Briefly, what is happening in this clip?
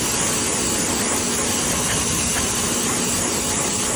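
Pet blower drying a wet puppy's fur: a steady, even rush of air and motor hiss.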